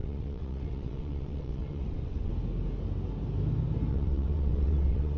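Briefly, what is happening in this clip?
Gillig Advantage transit bus heard from inside the cabin.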